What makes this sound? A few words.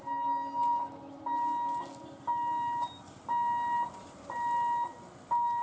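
level crossing buzzer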